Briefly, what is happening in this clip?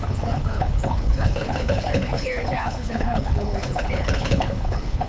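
A tour guide talking on and off, the words hard to make out, over a steady low rumble of street and vehicle noise.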